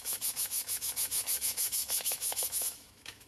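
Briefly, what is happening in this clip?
Hand sanding with 220-grit sandpaper on the oxidized plastic top cover of a Husqvarna 2100 chainsaw.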